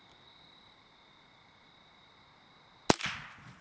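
A single .22 rimfire shot from a Ruger 10/22 rifle about three seconds in: one sharp crack with a short tail after it.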